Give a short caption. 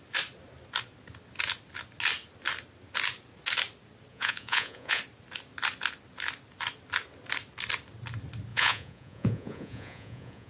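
Plastic 3x3 speedcube being turned fast by hand.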